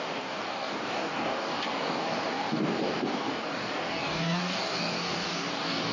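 A motor vehicle running under a steady rushing noise, with low steady tones coming in after about four seconds. A few short knocks and rubs sound about three seconds in.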